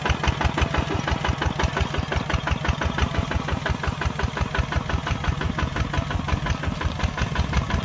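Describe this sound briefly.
Kubota ZT140 single-cylinder diesel engine of a tractor running steadily while plowing, an even rapid beat with no let-up.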